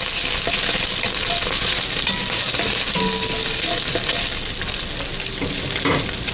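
Diced bacon sizzling and crackling in hot fat in an enamelled Dutch oven, stirred with a wooden spoon. A single knock about five and a half seconds in.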